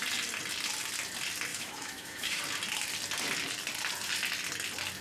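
Water running steadily from an adjustable basin mixer tap.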